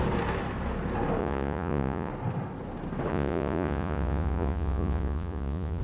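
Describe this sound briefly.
Thunderstorm with steady rain.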